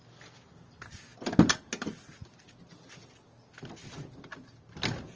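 Car door being opened and a person climbing into the driver's seat: a sharp clunk with a dull thud a little under one and a half seconds in, then a few softer knocks and rustles.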